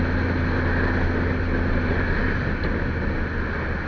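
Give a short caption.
Kawasaki Z1000's inline-four engine running steadily at moderate road speed, heard from the rider's seat.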